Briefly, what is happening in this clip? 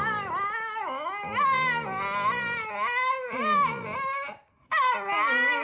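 Two husky-type dogs howling and whining in long yowls that slide up and down in pitch.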